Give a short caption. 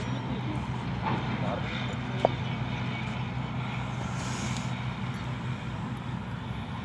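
Steady traffic rumble from a nearby elevated highway.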